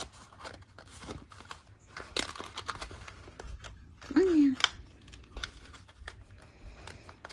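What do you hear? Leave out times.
Paper rustling and crinkling as hands fold and press a small paper basket together, with scattered crisp clicks and scrapes.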